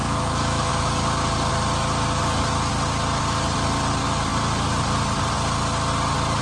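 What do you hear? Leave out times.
Pressure washer's small engine running steadily under load, with the hiss of the high-pressure water jet from the wand.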